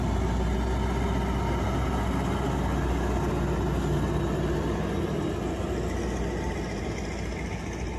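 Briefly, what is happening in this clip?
Passenger train approaching and running past on the station tracks.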